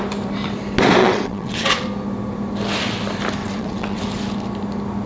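Kitchen prep sounds: three sharp knocks and clinks as a glass bowl and fork meet a kitchen scale and countertop, then rustling as handfuls of spinach leaves are dropped into the bowl. A steady low hum runs underneath.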